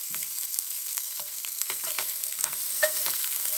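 Chopped red bell pepper and spring onion sizzling in garlic oil in a stainless steel frying pan, stirred with a wooden spatula that scrapes across the pan from about halfway through, with one sharp knock of the spatula on the pan near the end.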